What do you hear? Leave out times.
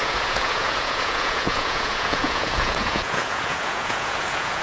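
Heavy rain falling steadily on the tent, heard from inside as an even patter.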